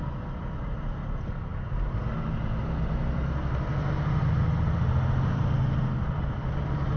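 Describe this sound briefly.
Volvo FM4 truck driving along.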